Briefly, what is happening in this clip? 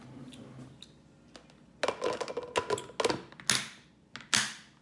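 A plastic clip-lock lid is pressed onto a glass food container and its clips are snapped shut.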